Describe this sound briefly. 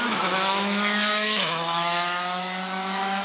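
Škoda Fabia R5 rally car's turbocharged four-cylinder engine running at high revs.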